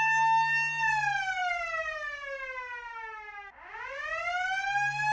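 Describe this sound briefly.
A siren wailing.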